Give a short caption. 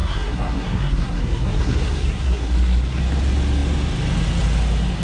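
Street traffic.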